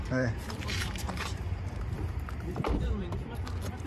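A car's driver door slammed shut about three seconds in: one sharp, loud thump.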